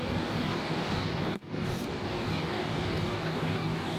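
Steady hum of factory machinery and ventilation on a production floor, with a few low steady tones in it. About one and a half seconds in there is a single sharp click with a brief dip in level.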